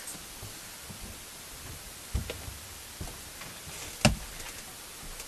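A few soft knocks and one sharp tap about three and a half seconds in, as craft materials and a glue bottle are handled and set down on a wooden tabletop.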